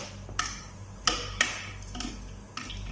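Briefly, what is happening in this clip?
Spoon knocking and scraping against a stainless steel pot while chicken feet are stirred: about ten irregular clicks and taps, over a low steady hum.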